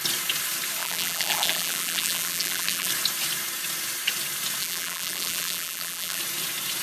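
Tap water running from a faucet into a utility sink as a de-rusted steel chisel is rinsed under the stream: a steady splashing hiss.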